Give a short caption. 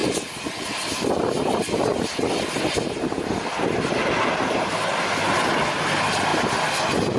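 Lockheed C-130 Hercules turboprop engines running, a loud and steady noise without pause.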